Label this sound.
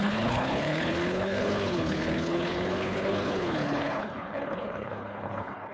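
car engine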